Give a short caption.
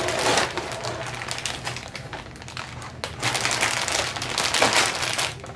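Clear plastic bags of Lego pieces crinkling as they are handled and shuffled, with the small plastic bricks inside clicking and clattering in uneven bursts.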